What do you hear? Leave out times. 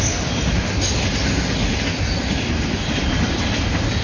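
Double-stack intermodal container train's well cars rolling past at close range: a steady low rumble of steel wheels on rail, with short high-pitched clicks and squeals scattered throughout.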